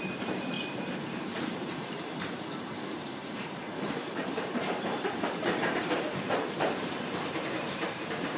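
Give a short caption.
Passenger coaches rolling past, wheels clicking over rail joints, with short high wheel squeals now and then.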